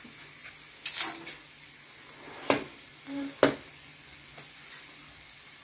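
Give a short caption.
Puff puff dough balls deep-frying in a pan of oil with a faint, steady sizzle. Scattered sharp clicks and knocks come from a slotted spoon tapping the pan as the balls are turned.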